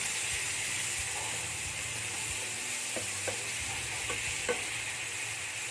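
Thin-sliced beef sizzling steadily as it is stir-fried over high heat in a nonstick pan. A wooden spatula knocks against the pan a few times, the sharpest just before four and a half seconds in.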